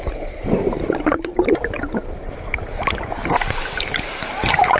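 Muffled underwater gurgling and bubbling picked up by a camera submerged in a swimming pool, with sharp clicks and splashing as water churns around it, loudest near the end as it breaks the surface.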